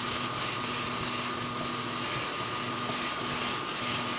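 Chayote sticks stir-frying in a wok over high heat with a red silicone spatula: a steady hiss with a constant high whine under it.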